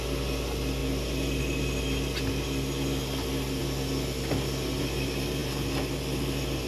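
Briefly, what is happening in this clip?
Steady low mechanical hum of the room, with a few faint clicks of plastic trim and wire being handled.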